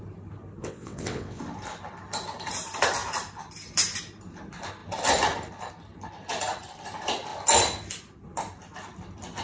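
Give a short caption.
Paper sewing-pattern pieces and silk fabric being handled and smoothed out, rustling and crinkling in irregular bursts.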